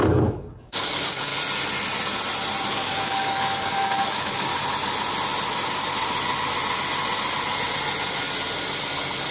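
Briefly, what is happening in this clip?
Belt grinder running and grinding a steel dagger blade, in separate takes.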